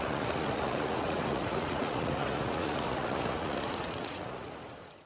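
Steady rush of flowing water, fading out and stopping about five seconds in.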